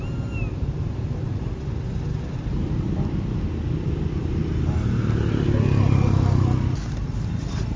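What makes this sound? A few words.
vehicle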